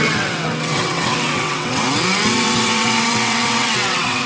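Chainsaw engine running and revving up and down several times, as when cutting up limbs of a storm-felled tree.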